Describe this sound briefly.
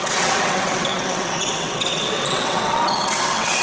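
Badminton rally in a large sports hall: sharp racket strikes on the shuttlecock and short, high-pitched squeaks of shoes on the court floor, over a background of voices and play from neighbouring courts.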